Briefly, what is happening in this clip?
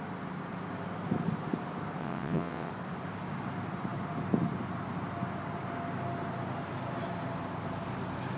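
Steady outdoor background noise: a low hum under a hiss.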